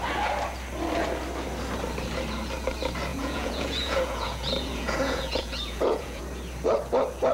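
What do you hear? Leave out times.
Animals growling and snarling as they fight, mixed with men's shouts.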